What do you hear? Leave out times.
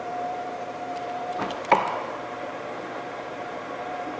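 Steady hum of a running fan motor, with a steady whine over a hiss.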